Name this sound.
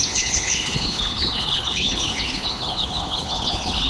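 birds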